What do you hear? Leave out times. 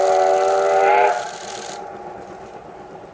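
Steam locomotive chuffing in a fast, regular run of exhaust beats.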